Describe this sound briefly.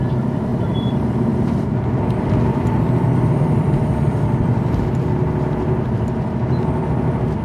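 2001 MCI D4000 coach's Detroit Diesel Series 60 engine running, heard from inside the bus: a steady low drone with scattered light clicks and rattles.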